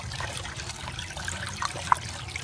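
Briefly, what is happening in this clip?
Water trickling and splashing steadily from a clear tube into a homemade fountain of stacked terracotta plant saucers, with a low steady hum underneath.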